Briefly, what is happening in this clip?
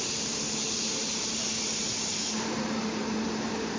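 WAP7 electric locomotive rolling slowly past into a station: several short hisses that start and stop sharply.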